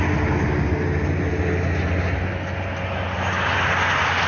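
Motorcycle engine running steadily on the move, with wind and road noise on the microphone that grows louder near the end.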